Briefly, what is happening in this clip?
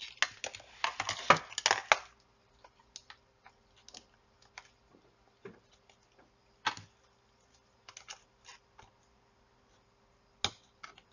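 Small plastic and metal laptop parts being handled during disassembly: scattered light clicks and taps.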